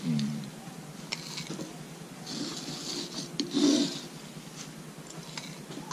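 Dried chamomile flowers rustling as a wooden scoop scrapes them up off a cloth and tips them into a small glass jar, in two spells of dry scraping with a few light clicks between.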